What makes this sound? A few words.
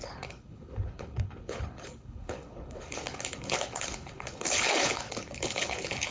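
foil wrapper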